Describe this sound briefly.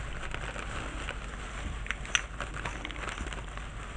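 Thin plastic shopping bag rustling and crinkling as hands rummage through it.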